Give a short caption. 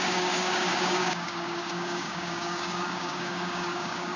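Krone BiG X 530 self-propelled forage harvester running steadily as it chops maize and blows it into a trailer, with tractor engines alongside: a steady hum and whine over a hiss.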